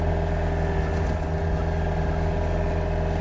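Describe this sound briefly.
Hyundai mini excavator's diesel engine running steadily under throttle while the bucket digs into a dirt bank, with an occasional knock.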